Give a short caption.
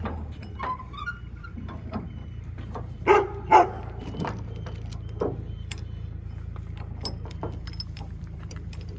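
Steel tie-down chain clinking and rattling against a wooden trailer deck as it is pulled taut and hooked.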